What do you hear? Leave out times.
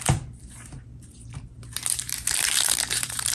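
A few light knocks as a booster pack is taken from its cardboard display box.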